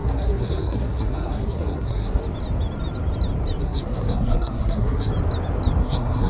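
Small birds chirping rapidly and continuously, several short high chirps a second, over a steady low background rumble.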